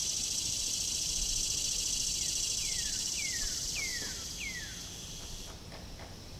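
Outdoor nature ambience: a steady high-pitched insect chorus, with a series of about five short falling whistled notes, like a bird call, half a second apart in the middle. The chorus cuts off abruptly about six seconds in, leaving only faint ticks.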